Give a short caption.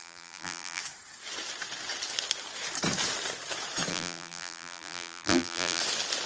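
Oil palm fronds and dry debris rustling and crackling, with many scattered sharp knocks, as an overgrown oil palm is pruned by hand.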